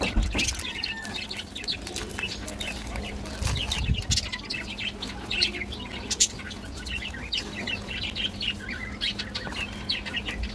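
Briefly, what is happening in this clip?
Many short crinkles and rustles of a KitKat bar's plastic wrapper and thin inner foil being opened and handled, as the chocolate-coated wafer fingers are broken apart by hand.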